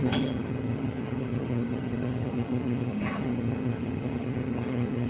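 Steady low mechanical hum from a running appliance, with a couple of faint brief sounds just after the start and about two and a half seconds in.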